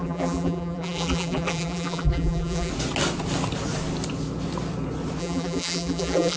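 Cooked red rock crab being broken apart by hand: a scattering of sharp shell cracks and crunchy snaps as the carapace and legs are pried open.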